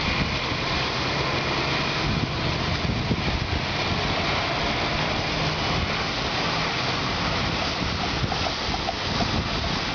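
City bus engine running steadily as a bus moves slowly through the junction close by, over the hum of street traffic.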